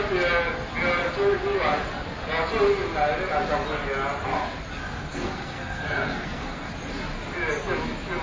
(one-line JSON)
{"title": "Kangding Rd., Wanhua Dist., Taipei City - Traditional temple festivals", "date": "2012-11-15 12:19:00", "description": "Traditional temple festivals, Binaural recordings, Sony PCM D50 + Soundman OKM II, ( Sound and Taiwan - Taiwan SoundMap project / SoundMap20121115-9 )", "latitude": "25.05", "longitude": "121.50", "altitude": "10", "timezone": "Asia/Taipei"}